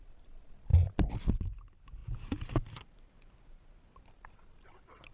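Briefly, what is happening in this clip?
Shallow stream water sloshing and splashing around a camera held at and just under the surface, with a few muffled knocks and clicks.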